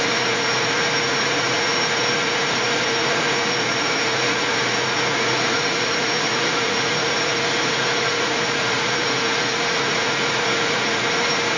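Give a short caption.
Metal lathe running steadily while a tool faces and bores a cast iron workpiece, a continuous whir with a constant mid-pitched hum.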